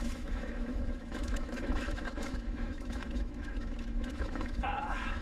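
Trek Roscoe 8 hardtail mountain bike ridden down a dirt trail: wind rushing over the mic, the tyres rolling on dirt, and the bike rattling and clicking over bumps, with a brief high squeal about four and a half seconds in.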